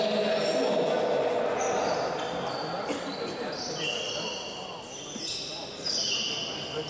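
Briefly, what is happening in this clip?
Futsal play in a large, echoing sports hall.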